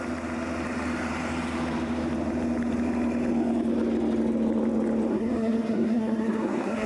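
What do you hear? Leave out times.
Racing car engine revving hard.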